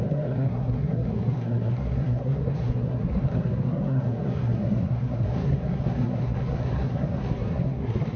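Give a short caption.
KiHa 40 diesel railcar under way: a steady, loud diesel engine drone mixed with wheel-on-rail running noise.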